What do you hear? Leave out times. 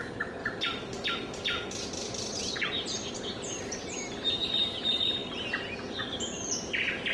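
Several songbirds singing, with short chirps, whistled notes and a rapid trill, over a faint steady outdoor background hum.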